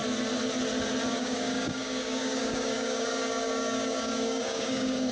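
Quadcopter's electric motors and propellers buzzing steadily in flight, a hum of several held tones that waver slightly in pitch.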